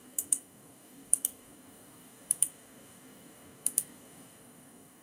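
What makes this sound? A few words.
computer mouse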